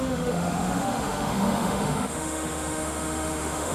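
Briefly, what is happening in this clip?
Mitsubishi Canter dump trucks' diesel engines working hard up a hill under full beds of sand, in a series of passes that change abruptly from one truck to the next.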